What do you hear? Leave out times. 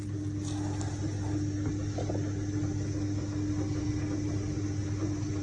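Steady low hum with a steady higher tone throughout, under faint scrapes and ticks of a wooden spatula working thick chocolate cake batter in a bowl.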